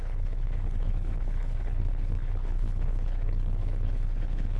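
Freightliner M916A3 6x6 tractor's Detroit Diesel Series 60 engine running with a steady low drone, heard from inside the cab. It grows louder a fraction of a second in, then holds at an even pitch.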